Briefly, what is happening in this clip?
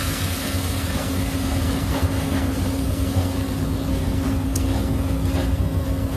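Curry spice paste of shallots, garlic and ginger sizzling in a wok with a little water just added.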